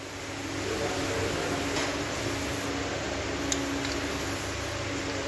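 A steady mechanical hum with a faint steady tone, unchanging throughout.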